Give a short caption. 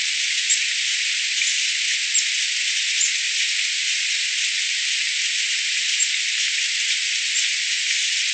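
Small wild songbirds giving short, high, scattered chirps and calls, with a few quick runs of repeated notes, over a steady high hiss.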